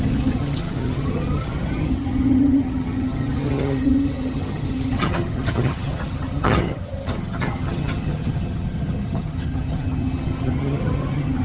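Volvo EC220 excavator heard from inside the cab: the diesel engine runs with a steady drone while the hydraulics whine up and down in pitch as the house swings and the boom moves. A few sharp metallic clanks come through, the loudest about seven seconds in.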